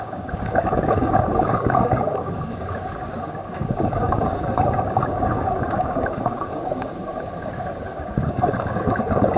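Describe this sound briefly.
Scuba diver breathing through a regulator, heard underwater: a short hiss on each inhale.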